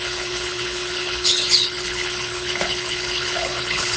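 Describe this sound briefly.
Chicken drumsticks sizzling in oil in a stainless steel saucepan, turned with a wooden spatula that knocks against the pan a few times. A steady hum runs underneath.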